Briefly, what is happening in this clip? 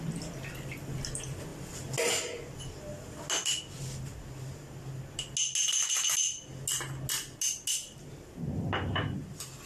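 Metal spoon clinking and scraping against a small glass bowl while custard powder is stirred into milk to a paste, with quick runs of light taps. A low steady hum sits underneath.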